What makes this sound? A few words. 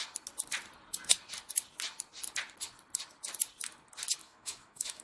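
magnet balls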